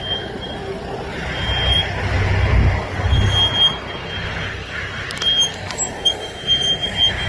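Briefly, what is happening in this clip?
Land Rover Discovery diesel engine pulling the 4x4 across a steep dirt incline, heard from a distance, with uneven low gusts of wind buffeting the microphone. A thin high whistle comes and goes.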